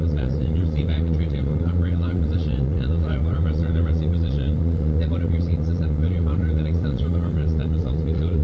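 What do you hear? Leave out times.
Steady drone of an Airbus A319's cabin in flight, the engine and airflow noise heard from a window seat over the wing, with indistinct voices talking throughout.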